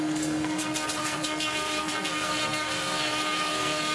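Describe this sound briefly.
Wood-turning lathe running with a steady machine hum as its cutter turns a wooden blank into a funnel shape.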